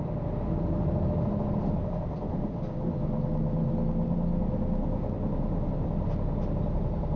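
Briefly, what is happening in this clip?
City bus engine and road noise heard from inside the cabin.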